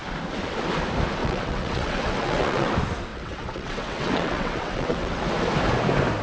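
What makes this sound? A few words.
ocean waves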